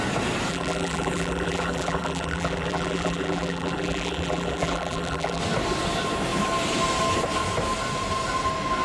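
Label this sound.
level crossing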